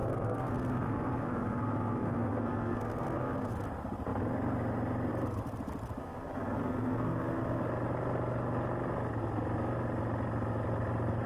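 ATV engine running under load while climbing a rutty, leaning side hill. The throttle eases briefly about three and a half seconds in, then picks up again.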